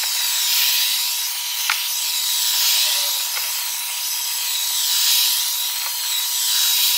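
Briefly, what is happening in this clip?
Proscenic M7 Pro robot vacuum running on standard mode across carpet, played back sped-up.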